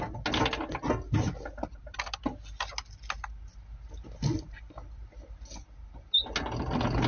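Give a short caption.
Ridable miniature railway train running along small-gauge track, a steady mechanical hum with wheel clicks over the rail joints.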